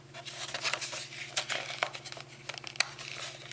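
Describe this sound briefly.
Plastic retail packaging being handled and opened by hand.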